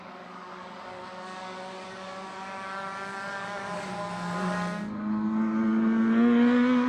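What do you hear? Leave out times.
Racing engines of 1300 cc touring cars growing louder as two cars approach on a wet track, over a hiss of tyres on wet tarmac.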